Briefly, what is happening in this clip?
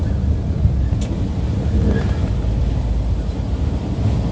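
Steady low rumble of a vehicle's engine and tyres while driving through town traffic.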